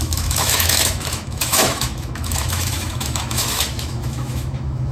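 Plastic packaging crinkling and crackling as hands handle a wrapped picnic mat, with a sharp crackle a little over one and a half seconds in.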